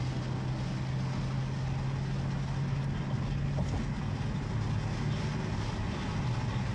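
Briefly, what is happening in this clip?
Car engine running under way, heard from inside the cabin together with road noise.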